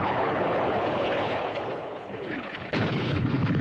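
Artillery shell explosions on a war-film soundtrack: a sustained rumbling blast, then a fresh loud explosion about three seconds in, just after a short falling whistle.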